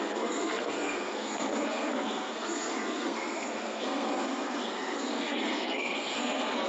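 Birds chirping with many short high calls scattered through, over a steady hiss of outdoor background noise.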